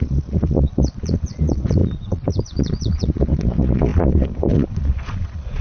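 Footsteps crunching and scuffing on a loose gravel and dirt path, with bumps from a handheld phone, the loudest about three and a half seconds in. A small songbird sings two short phrases of quick, looping high notes, about half a second in and again about two seconds in.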